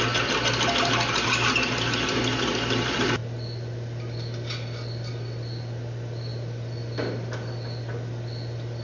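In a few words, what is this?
drill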